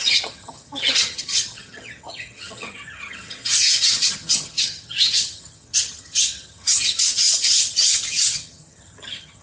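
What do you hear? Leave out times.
Domestic chickens and chicks calling in short clucks and chirps.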